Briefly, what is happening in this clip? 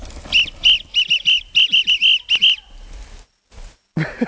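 A whistle blown in a quick series of about ten short, sharp, high blasts, the loudest sound here.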